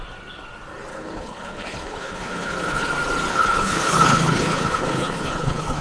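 A motor vehicle passing close by on a city street: its engine hum and road noise swell to a peak about four seconds in, then fade.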